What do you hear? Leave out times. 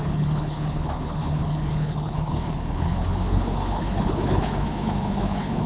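Diesel tipper dump truck's engine running and revving up and down as the truck reverses and raises its bed to dump a load of soil.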